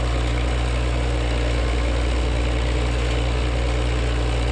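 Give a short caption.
County tractor's diesel engine running steadily at working revs, driving a Twose flail hedge trimmer as it cuts a hedge.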